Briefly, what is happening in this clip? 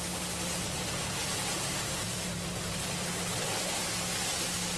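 Pilot boat's engines running with a steady drone, under rushing water and spray along the hull and wind noise on the microphone in rough seas.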